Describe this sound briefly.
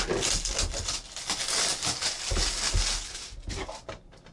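Hands handling trading-card packaging.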